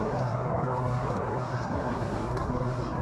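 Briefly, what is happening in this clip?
Steady low mechanical hum over an even background rumble, with no distinct events.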